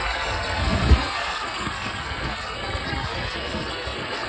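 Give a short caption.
Rushing floodwater, a steady wash of water noise.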